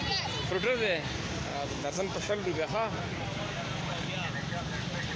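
Street-market din: several people talking over a steady low rumble of traffic and vehicle engines.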